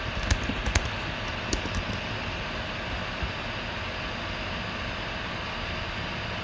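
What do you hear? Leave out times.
Steady low hiss of background noise.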